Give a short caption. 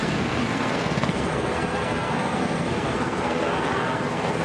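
HH-60M Black Hawk helicopters running at full power, a steady, rapid chop of the rotor blades over the rush of the twin turboshaft engines.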